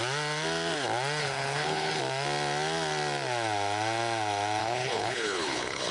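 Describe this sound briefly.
Two-stroke chainsaw cutting the scarf (face notch) into a standing tree trunk, its engine pitch wavering up and down as the chain works through the wood under load.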